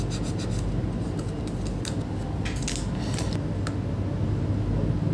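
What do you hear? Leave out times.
Light clicks and scratches from handwork on an open laptop motherboard.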